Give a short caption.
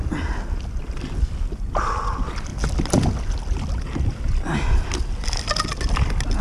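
Wind buffeting a kayak-mounted action camera's microphone with a heavy low rumble, over water splashing and slapping against the kayak's hull.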